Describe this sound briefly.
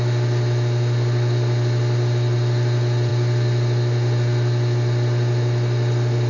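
Metal lathe running with a steady, constant hum while a chamber reamer cuts a .308 Winchester chamber in a steel rifle barrel.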